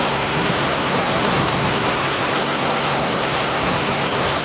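Floodwater rushing steadily after heavy rain, an even continuous rush of moving water.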